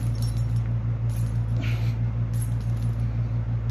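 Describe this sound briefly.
A metal wallet chain hanging from jeans jingles lightly and repeatedly with each push-up rep, with a few short strained exhales from the man doing the push-ups now and then, over a steady low hum.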